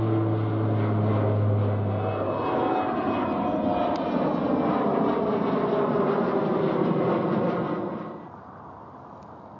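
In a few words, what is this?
propeller aircraft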